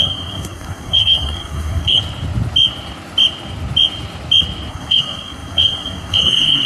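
A firefighter's guide whistle gives short, high-pitched blasts about every half second, one pair in quick succession, and ends with a single long blast near the end: the guide signalling a fire truck through a tight turn and calling a stop. The truck's diesel engine runs low underneath.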